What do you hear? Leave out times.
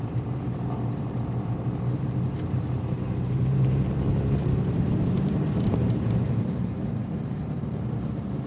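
Cabin sound of a 2007 MCI D4500CL coach's Caterpillar C13 diesel engine pulling the bus along.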